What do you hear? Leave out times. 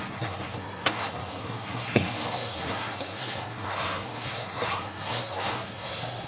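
Plastic spatula stirring and scraping beaten eggs in a nonstick frying pan, with frequent small irregular scrapes and taps over a light sizzle of eggs setting, and a steady low hum beneath.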